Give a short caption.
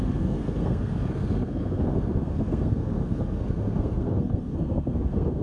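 Wind buffeting the microphone: a loud, unsteady low rush of noise.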